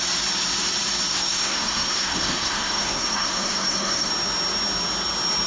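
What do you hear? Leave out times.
Vector Revolution 180 CNC contour edgebander running with a steady low hum.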